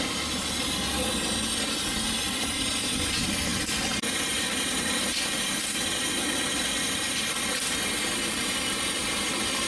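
Steady, even hiss of background noise, with a few faint sharp ticks.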